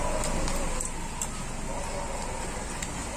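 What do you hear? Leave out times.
Wire whisk stirring a thick cream sauce in a metal pot, over a steady rushing noise.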